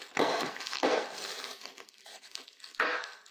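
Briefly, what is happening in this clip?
Clear plastic packaging crinkling as it is squeezed and pulled open by hand, with several sharp clicks along the way.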